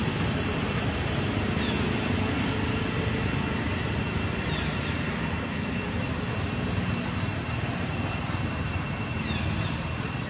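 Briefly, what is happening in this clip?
Outdoor ambience: a steady low rumble with a thin, steady high-pitched drone and scattered short high chirps.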